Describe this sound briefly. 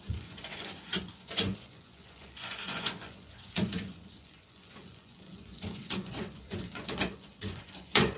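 Bicycle drivetrain turned by hand on a workstand: chain running over the chainrings, rear derailleur and cassette.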